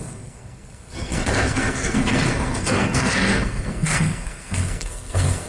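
Footsteps and handling rustle as someone walks into a lift car, with a sharp click about four seconds in.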